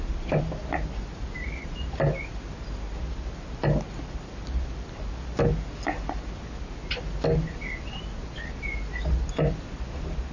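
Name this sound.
clicks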